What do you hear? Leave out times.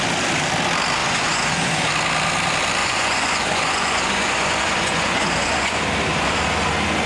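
Big John Deere tractor's diesel engine running at low revs after a pull, its note shifting a few times, with voices in the background.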